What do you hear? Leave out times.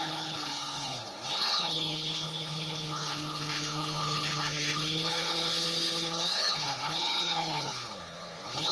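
Husqvarna 585 two-stroke chainsaw, fitted with an aftermarket expansion-chamber pipe and a 28-inch bar, running at full throttle through a big round of frozen wood.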